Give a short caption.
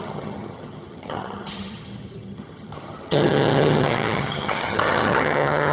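Table tennis rally.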